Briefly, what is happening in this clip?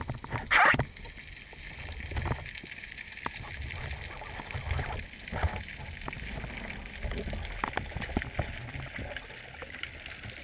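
Underwater sound through a camera housing: low gurgling and scattered clicks of water.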